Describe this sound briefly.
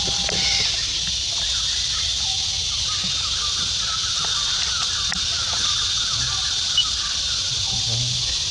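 Outdoor ambience with a steady high-pitched hiss throughout, a few short animal calls, and a handful of sharp clicks.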